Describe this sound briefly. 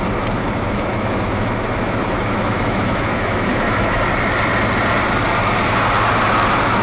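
Loud, steady vehicle noise: a low engine hum under a dense rush of road noise, dull and muffled, with no change in pitch or level.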